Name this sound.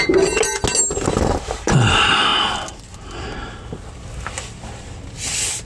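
hand tools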